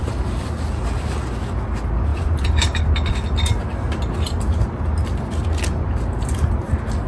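Eating sounds: scattered crisp clicks and crunches of chewing and utensils, busiest about two and a half to three and a half seconds in, over a steady low hum.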